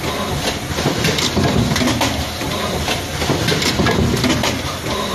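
Card hot stamping machine running, with a string of irregular clicks and knocks from its moving parts over a steady mechanical noise.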